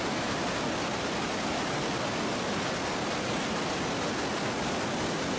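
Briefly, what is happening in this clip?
Steady, even rush of the Krka waterfalls, water pouring over the cascades.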